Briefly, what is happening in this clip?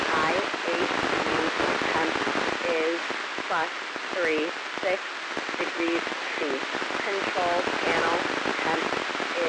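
Hiss and crackle of a weak FM satellite downlink in a radio receiver.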